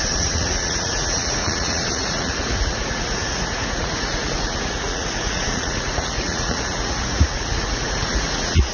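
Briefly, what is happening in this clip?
Whitewater of a flooded river rapid rushing steadily around a kayak.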